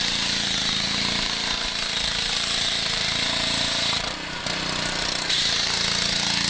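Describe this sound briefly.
Gas pressure washer's small engine running steadily while the foam cannon on the wand sprays soap with a hiss.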